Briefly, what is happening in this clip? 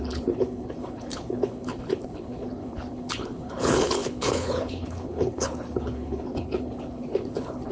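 Close-up eating sounds of boiled pork hock and vegetables eaten by hand: wet chewing and biting with mouth clicks and smacks, and a few louder bites scattered through. A faint steady hum runs underneath.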